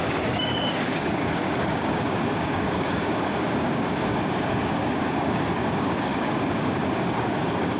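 Steady rush of floodwater from a swollen stream, an even, unbroken noise.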